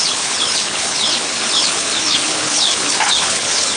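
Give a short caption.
Water pouring from a spout and splashing onto a stone slab and over leafy greens as they are rinsed by hand.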